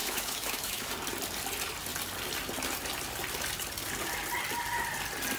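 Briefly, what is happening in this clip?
Water from an open tap pouring steadily into a part-filled plastic bucket.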